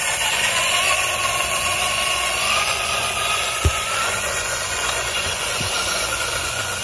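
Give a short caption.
Small electric motor and gear train of a 1/6-scale RC crawler jeep whining with a hiss as it drives along a dirt trail, the whine rising slowly in pitch.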